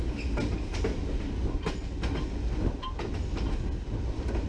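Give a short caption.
Diesel locomotive running along the track: wheels clacking over rail joints over a steady low engine drone.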